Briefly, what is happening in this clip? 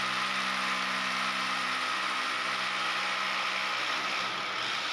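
Electric drill boring a hole into a plastered masonry wall.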